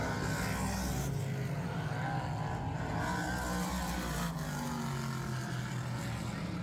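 Several race car engines running hard at once, their pitches rising and falling against each other as the cars race around the oval.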